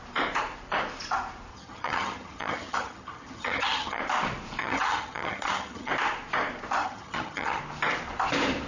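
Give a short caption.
Table tennis rally.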